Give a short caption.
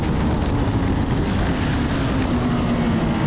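Motorcycle engine at racing speed, over a steady rushing noise.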